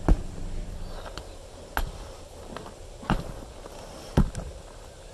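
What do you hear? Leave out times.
Sledgehammer pounding dirt packed into a car tire, ramming earth for a tire wall.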